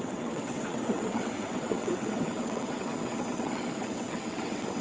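Steady low drone of a boat's engine running, heard from on board.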